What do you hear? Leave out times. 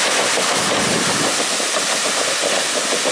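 Water blasting at high pressure from a sheared-off fire hydrant, flowing at an estimated 2000 gallons a minute: a loud, steady rushing, with spray coming down like heavy rain.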